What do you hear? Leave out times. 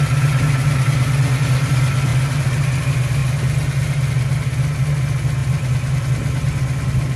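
Boss 302 small-block V8 idling steadily with a deep, even exhaust note.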